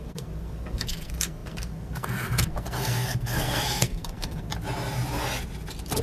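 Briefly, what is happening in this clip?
Cardboard panels being handled, folded and slid against each other and the cutting mat: irregular rubbing and scraping with scattered clicks and taps.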